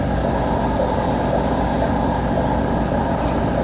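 Steady low hum of room background noise, with a few faint steady tones and no speech.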